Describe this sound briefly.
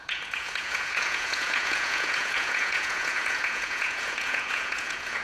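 A small audience applauding.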